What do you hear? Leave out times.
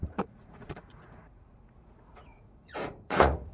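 A 2002 Toyota Tundra's tailgate being put back on and shut: a few sharp metallic clicks as its support cables are hooked on.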